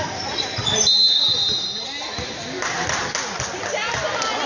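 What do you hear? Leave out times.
Basketball dribbling and bouncing on a gym floor during a youth game, with squeaks and thuds of play, under spectators' chatter and shouts that echo in a large hall.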